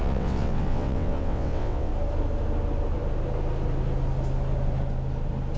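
A houseboat's engine running steadily, a low, even drone heard inside the cabin. A short click near the end.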